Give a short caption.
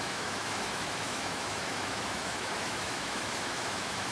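Steady rain falling, an even hiss.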